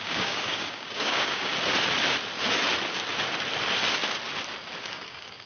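Large black plastic 55-gallon bin liner rustling and crinkling as it is shaken out and spread by hand, in several swells of rustling that die away near the end.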